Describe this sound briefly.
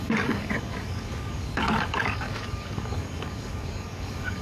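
Plastic buckets of foam being handled by hand.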